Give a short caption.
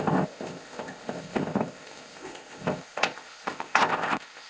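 Hands handling a lawnmower's metal reel cutting cylinder while feeding electrical cable through it: irregular clicks, taps and rustles of metal and cable.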